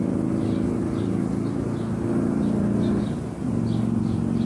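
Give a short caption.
Honey bees buzzing around a frame lifted from an open hive.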